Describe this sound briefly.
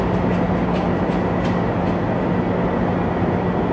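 Tracked AAV-7A1 amphibious assault vehicles driving across a steel ship's deck: steady diesel engine noise with continuous clanking of the tracks.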